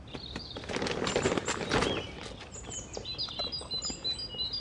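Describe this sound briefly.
Small birds chirping in two quick runs of short high notes.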